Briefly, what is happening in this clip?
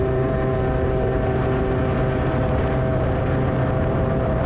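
Two-stroke racing outboard on a B Stock hydroplane running flat out, a loud steady drone over water and wind noise.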